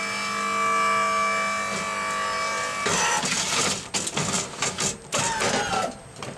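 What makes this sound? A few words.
lift trolley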